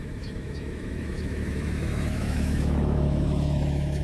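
A motor vehicle passing close by on the road, its engine hum and tyre noise swelling to a peak about two and a half seconds in and then easing off.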